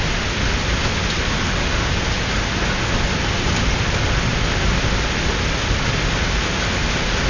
a tunderstorm was expected, but didn't arrive, just a bit of wind, and a few drops.
(Sony PCM D50, Primo EM172)